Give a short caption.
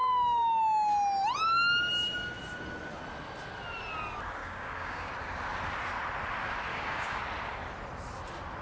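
Emergency vehicle siren wailing: one slow falling sweep.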